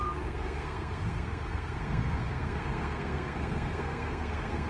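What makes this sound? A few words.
bulldozer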